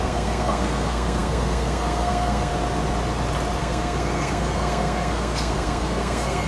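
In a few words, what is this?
train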